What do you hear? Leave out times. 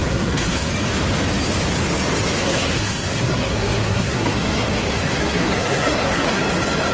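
Freight train cars rolling past close by: a steady, loud rumble of steel wheels on rail, with clickety-clack over the rail joints.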